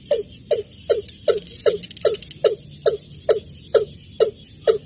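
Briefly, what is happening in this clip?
Bird call used as a trapping lure.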